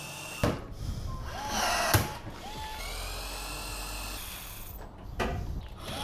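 Skil electric drill boring into aluminum bar, its motor spinning up and winding down in several short bursts, with a sharp snap about two seconds in and another near the end.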